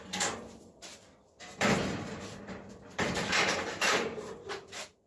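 Knocks and bangs of things being handled: one sharp bang a little under two seconds in, then a cluster of knocks and clatters around three to four seconds.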